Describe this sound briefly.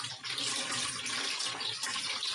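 Steady stream of cooking oil running from a centrifugal oil filter, an even rushing hiss like a tap running, with a faint machine hum underneath.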